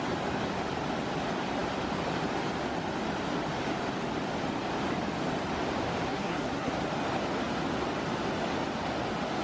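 Whitewater rapids on a rocky mountain river: a steady, loud rush of water pouring over boulders.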